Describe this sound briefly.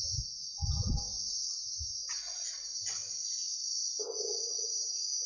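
A steady, high-pitched chirring hiss in the background.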